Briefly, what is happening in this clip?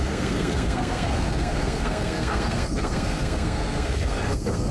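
Steady splashing of ground-nozzle fountain jets falling on wet stone paving, mixed with the constant noise of city traffic and people's voices around the square.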